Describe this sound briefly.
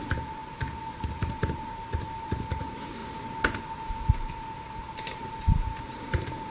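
Typing on an HP laptop keyboard: runs of key clicks with pauses, and a few sharper, louder clicks. A thin, steady high-pitched whine runs underneath.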